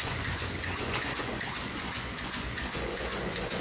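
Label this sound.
model steam engine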